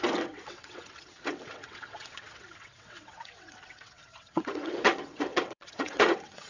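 Wet, peeled boiled duck eggs being handled and set down on a metal tray, with water dribbling and splashing. A few louder bursts of sound come about four and a half and six seconds in.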